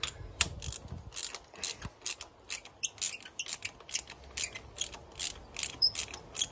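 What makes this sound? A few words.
ratchet wrench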